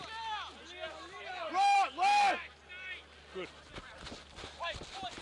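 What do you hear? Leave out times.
Rugby players shouting and calling to each other during open play, in many short calls.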